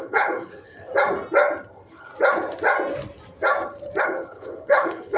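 Shelter dogs in neighbouring kennels barking repeatedly, about two barks a second in short runs with brief pauses.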